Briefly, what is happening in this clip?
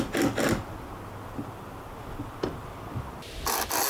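Ryobi cordless drill driving screws into a gate hinge.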